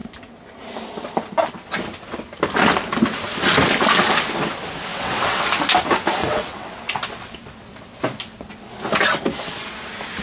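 Handling and moving-about noises in a debris-strewn room: scattered knocks and clicks with rustling, the loudest knock about three and a half seconds in.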